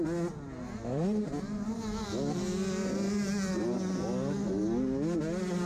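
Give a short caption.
An 85cc two-stroke motocross bike's engine being ridden hard. Its pitch climbs steeply and drops off again and again as the rider accelerates, shifts and rolls off the throttle.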